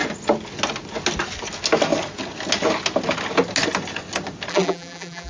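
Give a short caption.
Hands prying and working a circuit board loose from a stripped CRT TV chassis: irregular clicks, snaps and rattles of plastic and metal parts with rustling of wires, in uneven bursts and short pauses.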